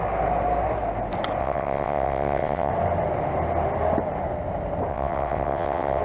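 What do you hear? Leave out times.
GAZ-66 truck's engine running steadily under load as the truck drives through deep mud.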